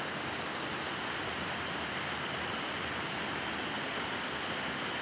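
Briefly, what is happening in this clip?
Spring-fed stream running over rocks in small cascades: a steady, even rush of water.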